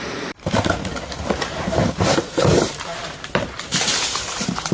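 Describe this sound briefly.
Hard plastic casseroles and their lids clicking and knocking as they are handled on a table, with the crinkle of a plastic wrapper.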